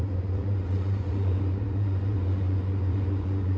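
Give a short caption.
Cabin noise of an MTR M-train running through a tunnel: a steady low rumble with several held tones from the running gear, growing slightly louder.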